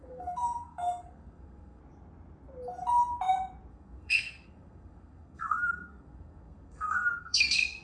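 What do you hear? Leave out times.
African grey parrot whistling short notes: first two rising two-note phrases.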